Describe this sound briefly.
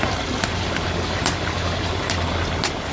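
Meat and tomato sauce cooking in a large cast-iron cauldron over a wood fire, with scattered sharp clicks and knocks.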